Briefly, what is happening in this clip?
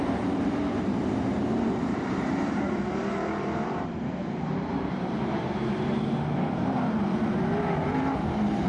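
Several BriSCA F1 stock cars' V8 engines racing round a short oval. A continuous loud din whose pitch keeps rising and falling as the cars rev up and ease off through the laps.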